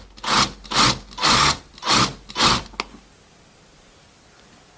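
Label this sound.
power drill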